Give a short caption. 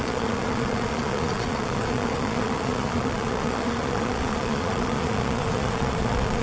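A honeybee swarm in flight: the steady, dense buzzing drone of a mass of bees in the air as the colony swarms from its hive.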